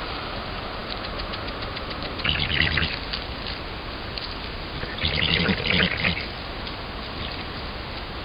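Steady hiss from a camera trap's microphone, with two short bouts of crackly rustling about two and a half and five and a half seconds in: a European badger moving through dry leaf litter as it walks away.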